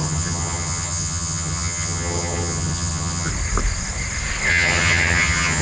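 Insects in the riverside trees chirping continuously: a steady high-pitched buzz with a quickly pulsing chirp beneath it.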